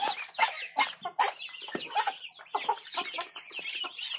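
Chickens clucking in a mixed flock of poultry, many short calls overlapping one another.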